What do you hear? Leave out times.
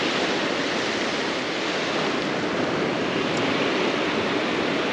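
Steady surf noise, with the propeller hum of a DJI Air 2S drone wavering in pitch as it carries a hanging fishing rig out over the sea.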